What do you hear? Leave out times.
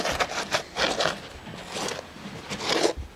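JCB rigger boot's muddy sole wiping back and forth over white Nike Air Max 95 trainers: rubbing and scraping in repeated, irregular strokes.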